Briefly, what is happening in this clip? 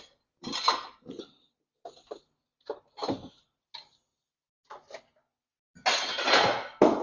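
Metal clanking and scraping as a stock turbocharger and exhaust manifold assembly is worked loose and lifted out of the engine bay: irregular clinks.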